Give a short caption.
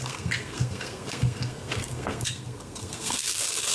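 Close-miked biting and chewing of a candy apple, the hard candy shell cracking and crunching between the teeth.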